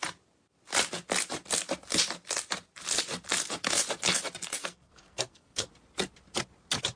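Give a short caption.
Hands squeezing and poking slime.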